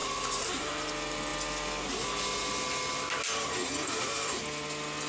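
Stepper motors of a running 3D printer whining in shifting steady tones that stop and start. Over it come small metal clicks from parts being handled and one sharp clack about three seconds in, as an Allen key is set down on the cutting mat.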